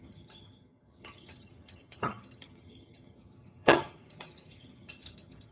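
A metal spoon clinking against a steel bowl and the kadhai as cooking oil is poured and scraped into the pan. There are a few sharp clinks, the loudest about two and four seconds in.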